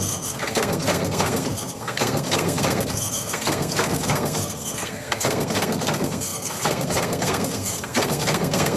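Rollem Auto 4 numbering machine running and feeding sheets through its numbering heads: a steady mechanical clatter of rapid clicks and knocks that swells and dips every second or two.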